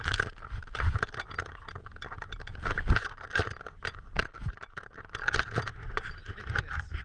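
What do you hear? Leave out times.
Snow crunching and scraping close by, with clothing rustle and dull thumps.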